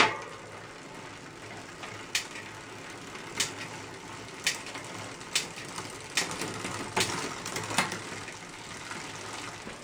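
Bicycle drivetrain turning on a work stand, the chain running over the rear cassette and through the Shimano STX rear derailleur with a steady whir. Sharp clicks come about once a second as the bike is run up through the gears to check the indexed shifting adjustment.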